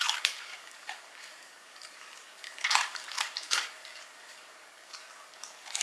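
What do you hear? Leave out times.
Dogs crunching hard biscuit treats.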